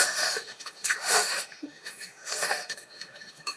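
Mouth noises of eating ginataang kangkong with chopsticks: a loud slurp right at the start and two more noisy slurps over the next three seconds, then a few light clicks of chopsticks against a ceramic bowl near the end.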